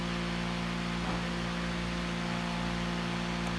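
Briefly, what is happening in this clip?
Steady electrical mains hum, a low buzz with several steady overtones, over a faint even hiss.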